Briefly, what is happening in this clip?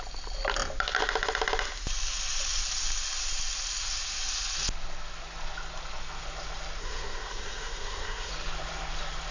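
Kitchen cooking sounds: a few sharp knocks and clatters of pans and utensils.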